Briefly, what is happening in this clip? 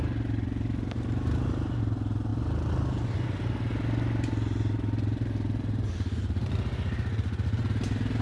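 ATV engine running steadily at low revs while driving along a brushy forest trail.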